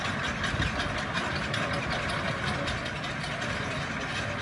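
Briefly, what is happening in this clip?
Diesel engine of heavy earthmoving equipment running steadily at an even pace.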